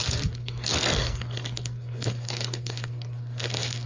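Clear plastic zip-top bag crinkling and crackling as it is gripped and handled, the sound coming in irregular spurts, loudest in the first second.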